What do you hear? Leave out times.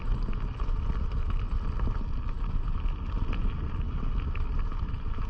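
Bicycle tyres crunching over a loose gravel track at speed, with wind buffeting the microphone: a loud, continuous rolling rattle.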